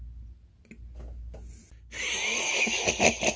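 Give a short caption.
A person's breathy vocal noises made for hand puppets.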